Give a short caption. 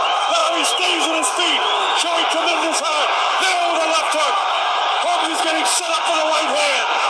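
Large arena crowd yelling and cheering without a break, many voices shouting over one another, with scattered short sharp impacts.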